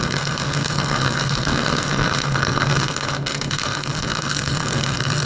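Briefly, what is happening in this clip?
Electric arc welding on a trailer hitch: a continuous crackling sizzle full of tiny pops over a steady low hum.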